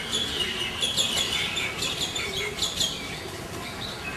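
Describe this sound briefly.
Small birds chirping and twittering in a dense, continuous chorus.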